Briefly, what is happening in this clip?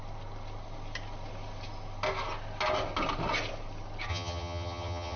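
Spatula stirring thick chicken masala in a steel pot: a handful of separate scrapes and knocks against the pot over a faint steady sizzle.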